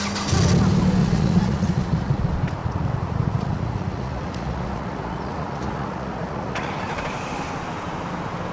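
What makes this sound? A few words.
car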